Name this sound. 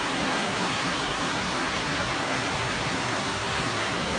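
rain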